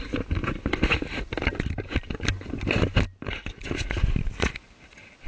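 Handheld action camera being moved about close to the body: irregular rustling, scraping and knocking of handling noise on the microphone, with a short lull partway through and a sharp knock near the end.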